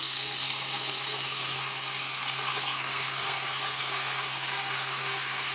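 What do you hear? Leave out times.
CNC plasma cutter cutting quarter-inch steel plate: a steady loud hiss of the arc and air, broken off briefly a few times early on.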